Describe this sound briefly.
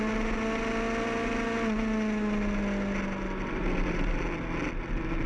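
Kawasaki ZX-10R's inline-four engine running at track speed under steady wind noise on the onboard microphone.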